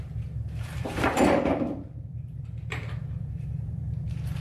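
Handling of a cordless tool battery and impact driver while unpacking: a short scraping rustle about a second in, then two light plastic clicks, one about three seconds in and one near the end.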